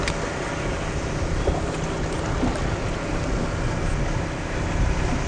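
Wind buffeting the microphone in a low, uneven rumble over the steady wash of sea water against jetty rocks.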